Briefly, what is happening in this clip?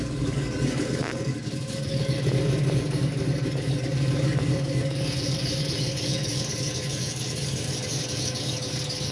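1970 Ford Mustang Mach 1's V8 engine idling steadily.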